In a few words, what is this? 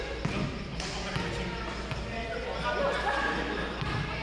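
volleyball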